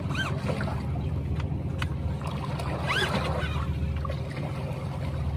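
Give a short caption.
Steady low motor drone.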